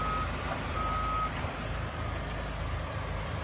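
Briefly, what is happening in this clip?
Heavy crawler bulldozer's diesel engine running with clanks and knocks from the machine.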